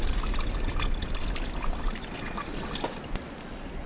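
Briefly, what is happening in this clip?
Wood campfire crackling with many small irregular pops over a low wind rumble.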